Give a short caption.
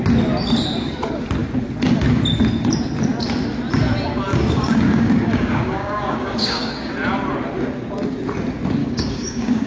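Basketball game in a gym: the ball bouncing on the hardwood floor in repeated sharp thuds, sneakers squeaking, and spectators' and players' voices, all echoing in the large hall.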